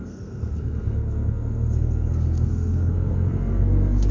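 Car running on the road, heard from inside the cabin: a low engine and road rumble that grows louder from about a second in as the car picks up speed.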